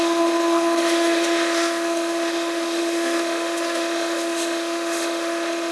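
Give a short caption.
Heavy recovery truck's winch hauling a loaded eight-wheel grab lorry backwards on its cable, a steady unchanging whine with faint scrapes and ticks over it.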